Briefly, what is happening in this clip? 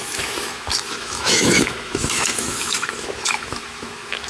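Eating sounds: metal chopsticks and a spoon clicking and scraping against ceramic bowls and an earthenware stew pot, with chewing. The clicks come in scattered irregular runs, with a few louder clacks.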